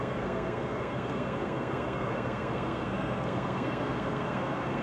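Poreba TPK80A/3M heavy-duty engine lathe running under power with the crossfeed engaged: a steady machine hum with a faint constant high whine over it.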